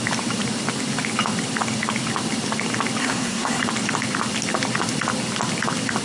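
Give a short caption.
A cat eating milk-soaked cereal from a bowl.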